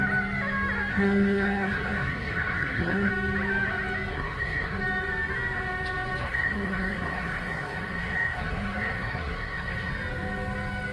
Chelutou St., 三重區, New Taipei City - Traditional temple festivals
4 November 2012, 10:11